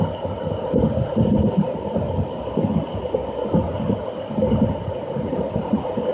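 Rowing raft on a whitewater river: a steady rush of moving water with irregular, muffled low thumps and knocks from the raft and its oars.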